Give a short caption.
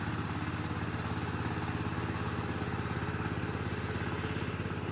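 Single-cylinder diesel engine of a two-wheel walking tractor (power tiller) running steadily under load while ploughing a flooded paddy field.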